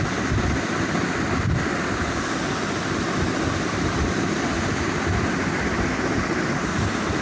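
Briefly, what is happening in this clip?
Steady background noise with no speech, broken by a few soft low thumps.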